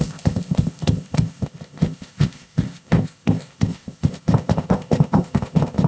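A bundle of thin wooden sticks tapping rapidly into flatbread dough on a wooden board to prick it, about six dull knocks a second, with a brief lull around three and a half seconds in and louder strikes after.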